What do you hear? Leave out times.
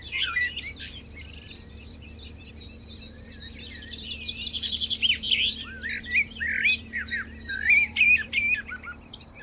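Dawn chorus: several songbirds singing at once.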